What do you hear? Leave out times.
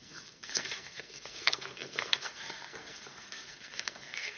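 A sheet of heavily creased paper rustling and crinkling as it is flexed and folded by hand along its existing creases, in short, irregular crackles.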